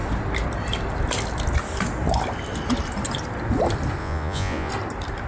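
Hands swishing through water in a stainless steel pot, breaking up a clay idol so it dissolves: small drips, squishes and splashes, with one louder plop about two seconds in.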